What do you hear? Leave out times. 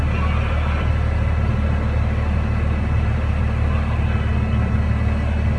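Crane engine running steadily at a low, even hum while it holds the windmill cap on its slings.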